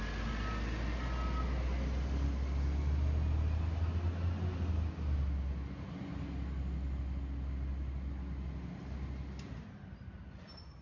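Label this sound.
garbage truck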